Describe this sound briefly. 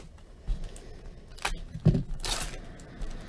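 A plastic trading-card pack wrapper being torn open and crinkled by hand: a few short crackles.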